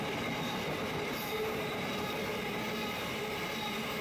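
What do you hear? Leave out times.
Long intermodal freight train of container wagons and boxcars rolling past at speed: steady wheel-on-rail noise with high-pitched ringing tones held over it.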